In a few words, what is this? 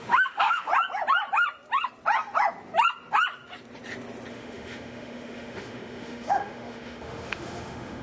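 dog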